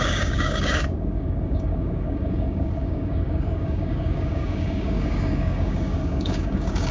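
Steady low rumble of a car idling, heard from inside the cabin. A loud even hiss over it cuts off abruptly about a second in.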